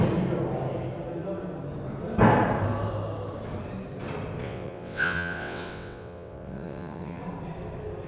dans les couloir de la prison
enregistré lors du film Fleur de sel darnaud selignac
Saint-Martin-de-Ré, France